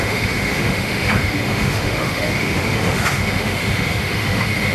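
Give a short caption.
Cab noise of an LNER B12 steam locomotive running along the line: steady rumble and rattle of the engine and wheels on the rails.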